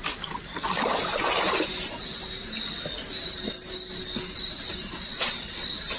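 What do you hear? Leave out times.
Insects chirring in a steady, high, pulsing drone.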